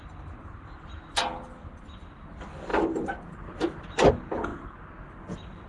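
A few separate short knocks and scrapes as a tie-down strap and its metal hook are handled and unhooked from the steel side of a gravity wagon, the sharpest knock a little past the middle.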